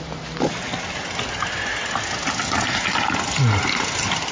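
Loaded mountain bike being pushed on foot over loose rocks: irregular knocks and rattles from the bike and its bags jolting over the stones, mixed with boot steps on rock.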